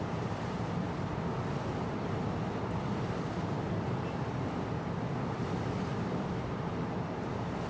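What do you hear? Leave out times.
Car ferry's engine running steadily, heard from on board as a continuous low hum, under the rush of water along the hull and wind on the microphone.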